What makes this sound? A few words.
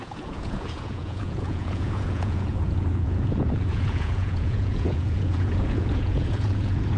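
wind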